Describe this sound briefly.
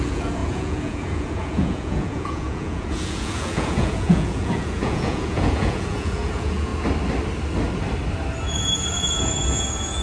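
Electric train running along the track.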